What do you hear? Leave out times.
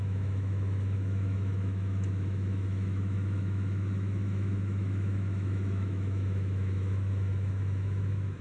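The 6-cylinder Liebherr diesel of a Schlüter Super Trac 2200 TVL-LS tractor running steadily, heard from inside the cab.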